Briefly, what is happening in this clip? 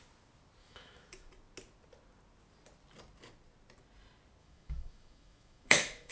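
Metal clinks, clicks and rattles of a Honda Monkey 125's drive chain, master link and front sprocket cover being handled and fitted back by hand.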